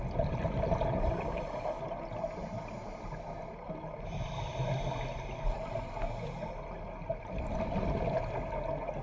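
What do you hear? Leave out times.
Scuba diver's regulator heard underwater.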